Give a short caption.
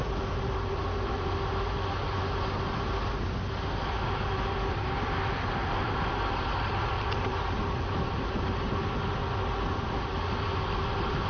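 Loud, steady wind rush on the microphone of a bicycle descending at about 33 mph, with road noise and a constant hum running underneath.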